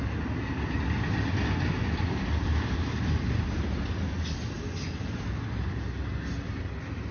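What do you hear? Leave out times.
A train rolling on the rails.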